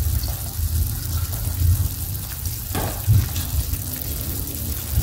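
An egg frying in oil in a nonstick pan: a steady soft sizzle with a low rumble beneath it, and a couple of short crackles, one about halfway and one near the end.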